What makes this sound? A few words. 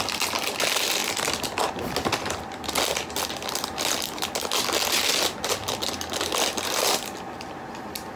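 plastic wrapper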